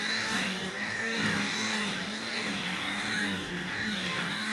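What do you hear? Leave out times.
Corded electric string trimmer running steadily as its line cuts tall grass, its motor whine wavering slightly up and down in pitch under the load.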